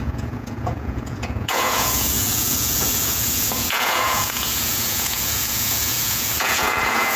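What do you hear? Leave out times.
Chicken legs sizzling in hot oil as they are laid one by one into a stainless steel frying pan.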